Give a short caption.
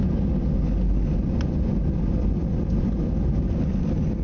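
Jet airliner heard from inside the cabin while taxiing: a steady low rumble of the engines at low thrust and the wheels rolling on the taxiway, with no rise in pitch or level.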